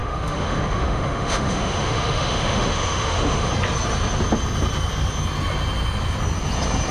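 A fishing boat's engine running steadily: a low rumble with a faint, steady high whine above it.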